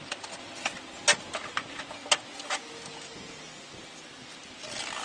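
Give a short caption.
A knife cutting through a waxed cardboard vegetable carton.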